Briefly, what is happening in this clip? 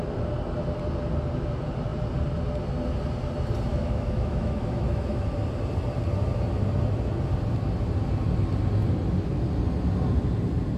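Jet engine noise from a Boeing 737-800's CFM56-7B turbofans at takeoff thrust during the takeoff roll, a steady noise with a hum of fan tones that slowly grows louder.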